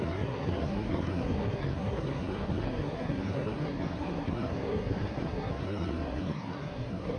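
Steady wash of ocean surf breaking on the beach, mixed with wind.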